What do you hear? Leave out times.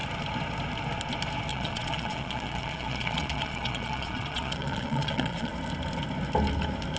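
Underwater ambience picked up by a submerged camera.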